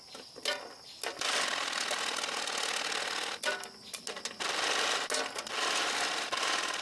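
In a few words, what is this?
popcorn popper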